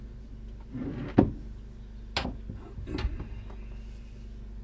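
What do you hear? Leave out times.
Heavy battery cables being handled and their metal lugs knocking against equipment: several sharp clunks.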